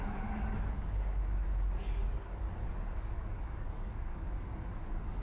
Place François II, Nantes, France - An advertising board on a quiet Street
France métropolitaine, France, March 2021